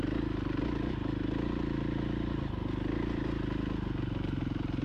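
Dirt bike engine running steadily while the bike rides over a rocky dirt track, its engine note dipping and rising a little a few times.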